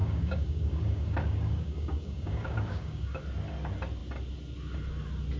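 Hydraulic roller camshaft being slid by hand through the cam bearings of a V8 engine block: scattered light metal clicks and taps as the lobes and journals catch on the bearings. A steady low hum runs underneath.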